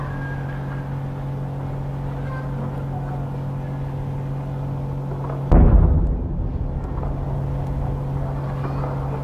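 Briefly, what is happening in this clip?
Shelling.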